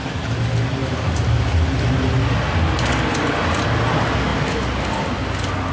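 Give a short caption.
Light metal clinks and ticks of pan bolts and a socket extension as a transmission oil pan is held in place and its bolts are threaded in by hand.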